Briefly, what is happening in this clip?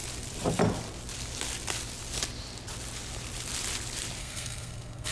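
Plastic bubble wrap crinkling and rustling as it is handled and unwrapped.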